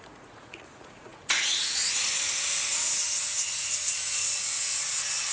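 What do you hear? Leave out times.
A few light clicks.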